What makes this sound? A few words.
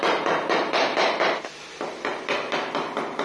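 hammer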